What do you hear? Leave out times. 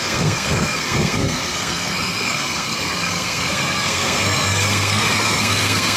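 Shockwave jet truck's three Pratt & Whitney J34 jet engines running.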